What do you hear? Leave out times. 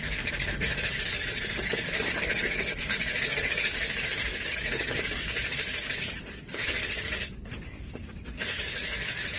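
Sandpaper rasping by hand along a wooden hatchet handle in quick strokes: a loud, scratchy hiss in long runs with short pauses.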